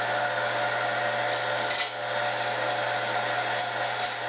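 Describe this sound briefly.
Wood lathe motor running steadily with a low hum.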